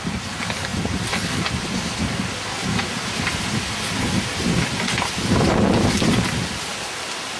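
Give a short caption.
Wind buffeting an outdoor camera microphone, a low rumble that rises in three gusts.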